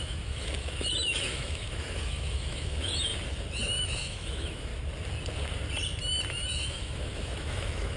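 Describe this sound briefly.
Outdoor ambience.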